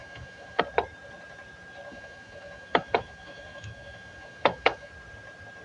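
Three short double clicks about two seconds apart in near-silent room tone, with a faint steady high whine underneath.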